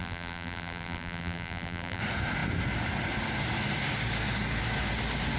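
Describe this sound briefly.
Traffic on a wet road.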